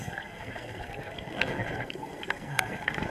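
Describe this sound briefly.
Scuba regulator breathing underwater: exhaled air bubbling and gurgling out in long rushes.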